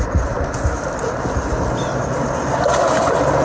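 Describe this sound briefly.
Water sloshing and trickling close by.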